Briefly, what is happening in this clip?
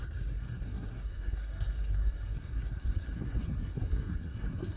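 Mountain bike rolling fast along a dirt singletrack: wind buffeting the microphone and tyre rumble, with a steady higher hum from the moving bike.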